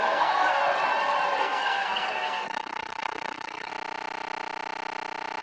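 Concert audience applauding and cheering, with voices calling out. About two and a half seconds in it cuts off abruptly and a steady buzzing hum with several even tones takes over.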